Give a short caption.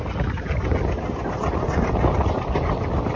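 Passenger train running at speed, heard from an open coach door: a steady rumble and clatter of wheels on the rails, with wind buffeting the microphone.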